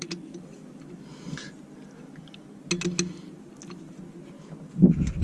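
18mm socket and breaker bar clicking lightly against a 6.7 Cummins cylinder head bolt as the tool is fitted, with a cluster of clicks about two and a half seconds in. Near the end a low rumble sets in and one sharp metallic clink rings briefly.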